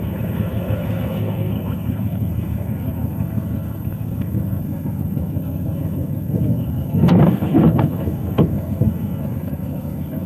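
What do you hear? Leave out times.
Steady engine and road hum inside a car cabin.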